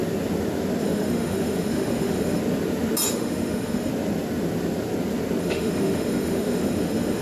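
A sharp metallic clink of steel blacksmithing tools about three seconds in, and a fainter tap near six seconds, over a steady low rushing noise.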